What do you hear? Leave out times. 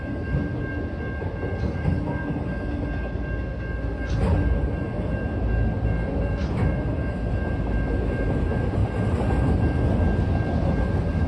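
Autorack freight train rolling past: a steady rumble of steel wheels on the rails.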